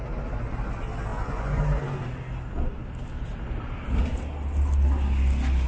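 Truck bus engine rumble and road noise heard from a passenger's seat in the open-sided rear while it drives through traffic; the low rumble grows louder about four seconds in.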